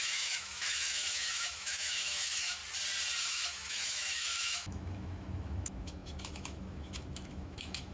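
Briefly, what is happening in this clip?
Worx mini circular saw running through a cut, a steady noise broken by several short gaps, with an ice pick wedged in the kerf to keep the blade from binding.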